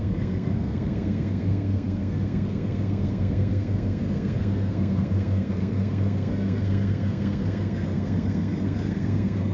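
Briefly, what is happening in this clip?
Engine of rice-harvesting machinery running at a steady speed, an even drone that holds the same pitch throughout.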